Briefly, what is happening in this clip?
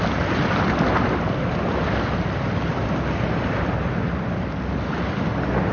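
Wind buffeting the microphone over the wash of waves, with a steady low drone from the passing cargo ship's engine underneath. The noise swells softly a few times.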